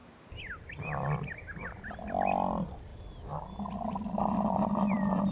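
Camel groaning in long, low, pitched calls, the second one longer, with birds chirping in short falling notes behind it. Near the end it cuts off suddenly to a steady rushing noise.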